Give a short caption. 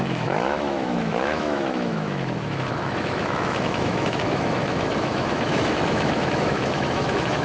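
Moped engines running on the move, a steady mix of engine and rushing noise.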